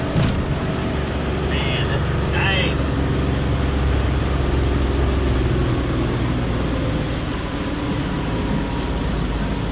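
Rinker Fiesta Vee cabin cruiser's engine running steadily under way: a continuous low drone under a constant rushing noise. A few brief higher sounds come about two seconds in.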